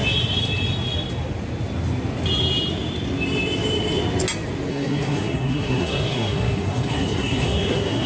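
Steady low rumble of passing road traffic, with several high tones of about a second each over it and one sharp click about four and a half seconds in.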